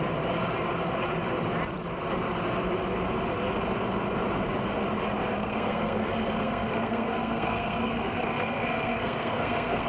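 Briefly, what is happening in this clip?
Subway train running.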